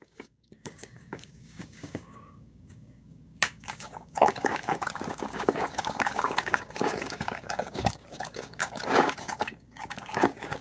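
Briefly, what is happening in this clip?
A dog eating shredded chicken and rice from a bowl.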